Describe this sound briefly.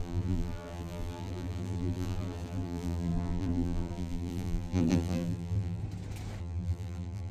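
Schindler lift car travelling, with a steady low hum of the ride throughout.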